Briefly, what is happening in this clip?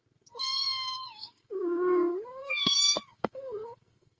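Kittens meowing over and over.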